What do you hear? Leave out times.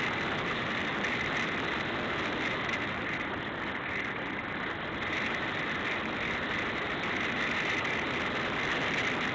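Wind noise from the airstream rushing over the microphone of a small camera towed behind a slope-soaring glider in flight: a loud, steady rush with a high whistle that comes and goes.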